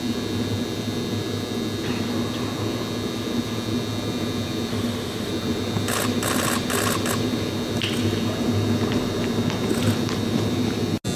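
Rapid bursts of SLR camera shutter clicks, a run of them about halfway through and a few more near the end, over a steady hum.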